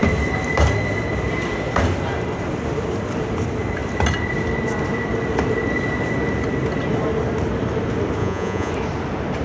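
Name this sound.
subway train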